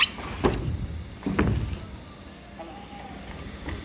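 Wind buffeting the microphone, with a few sharp knocks in the first two seconds.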